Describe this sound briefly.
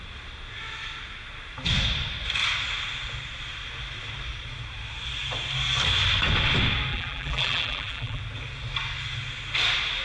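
Ice hockey play: skates scraping the ice under a series of sharp knocks of sticks and puck.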